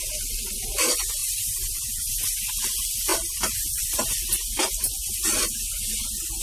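Bread halwa sizzling steadily in ghee in a nonstick pan as it cooks down, with a steel spoon scraping and tapping against the pan at irregular moments from about a second in.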